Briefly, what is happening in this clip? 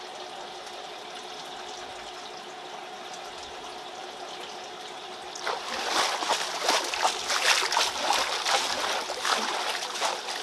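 Water trickling steadily, with two louder spells of splashing and pouring.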